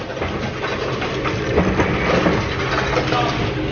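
Steady low rumble of busy restaurant background noise, with faint scattered clatter.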